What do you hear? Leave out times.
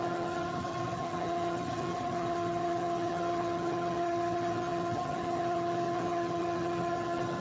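Shop-Vac wet/dry vacuum running steadily: an even motor whine over the rush of air, wavering slightly in pitch a few times.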